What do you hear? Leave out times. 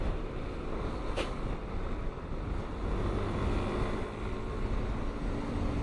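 Motorcycle running at road speed and picking up pace, with steady engine, tyre and wind noise. A few brief vehicle horn toots come through.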